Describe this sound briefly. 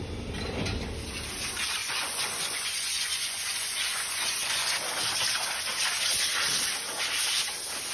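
Pressure washer spraying water to rinse foam off a car.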